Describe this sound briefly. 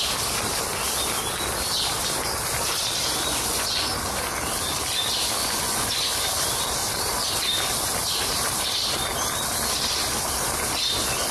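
Self-heating hot pot bubbling and crackling as its heater warms the meal: a run of soft, irregular pops over a low hiss.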